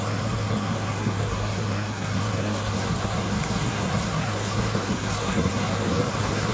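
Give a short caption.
Sonalika DI 745 tractor's diesel engine running steadily while pulling a loaded sand trolley. It grows gradually louder as the tractor approaches.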